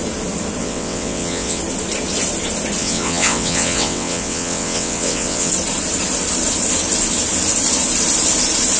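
Cooking oil heating in a wok over a gas flame: a steady hiss that grows gradually louder, with a few faint crackles, as the oil comes up to frying heat.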